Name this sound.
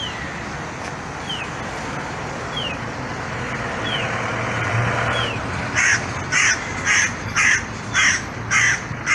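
bird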